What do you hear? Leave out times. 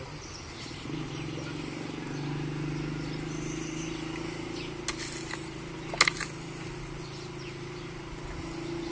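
A small hand hoe knocking and scraping into stony garden soil: a few sharp, short strikes.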